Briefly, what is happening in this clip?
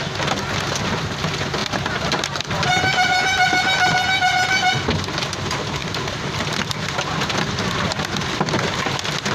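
Heavy rain mixed with hail pouring down steadily.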